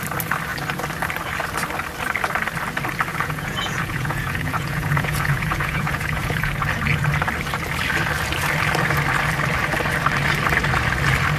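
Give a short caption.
Chicken frying in hot oil in a nonstick skillet.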